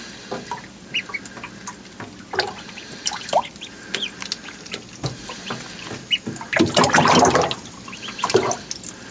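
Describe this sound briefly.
Ducklings paddling and moving about in shallow water in a plastic tub: scattered small splashes and drips.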